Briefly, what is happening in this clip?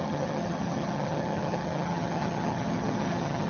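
John Deere 1470 combine harvester running under load while threshing wheat: a steady mechanical hum with several held tones, growing louder as the machine comes closer.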